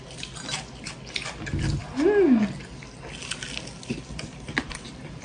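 Crispy fried chicken being bitten and chewed, a scatter of small sharp crunches. About two seconds in, a short hummed "mm" rises and falls in pitch.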